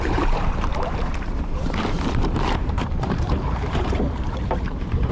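Raindrops hitting a kayak and rain gear as many irregular sharp taps, over a low wind rumble on the microphone.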